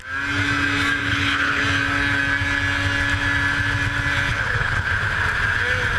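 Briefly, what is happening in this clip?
A 1981 Arctic Cat El Tigre 6000 snowmobile's 500cc two-stroke engine running flat out at high revs under race load, with heavy low track and wind rumble.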